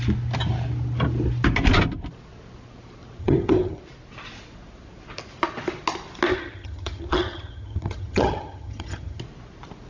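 Kitchen sounds at an open refrigerator: a steady low hum with rattling containers, ending with a loud thump about one and a half seconds in as the hum stops. Then a plastic food container knocks down on a stone counter, followed by a string of sharp plastic clicks as its snap-lock lid latches are flipped open and the lid is pulled off.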